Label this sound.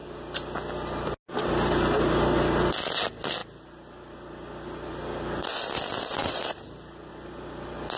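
welding arc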